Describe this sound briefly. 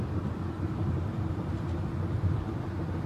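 Steady low rumble of a car's tyres and engine heard from inside the cabin while driving on a freeway.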